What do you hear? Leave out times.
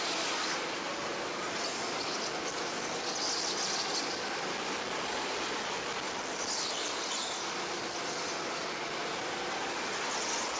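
Go-kart engine running under load, its pitch rising and falling as it speeds up and slows, with tyres squealing in short bursts several times.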